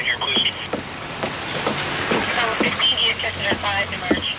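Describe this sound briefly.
Outdoor ambience starting suddenly just after the cut: a low steady hum like distant traffic, with quick high chirping calls, typical of small birds, and indistinct voices.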